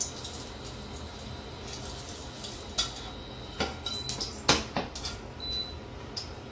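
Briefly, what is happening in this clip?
Wooden chopstick stirring and knocking against a nonstick wok of heating oil and soy sauce, a few sharp taps.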